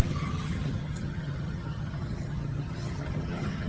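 Steady low rumble of a moving car heard from inside the cabin: engine and tyre noise.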